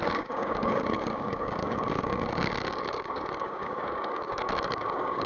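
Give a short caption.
Gravity bike coasting fast down an asphalt road: continuous tyre and wind rush with a steady whine.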